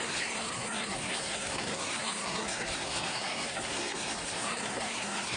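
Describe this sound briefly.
Heavy rain mixed with small hail pelting wet pavement and road: a loud, steady, dense hiss of countless small impacts.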